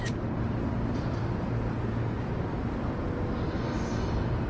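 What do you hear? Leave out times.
Steady train station platform ambience: a constant low rumble and hum.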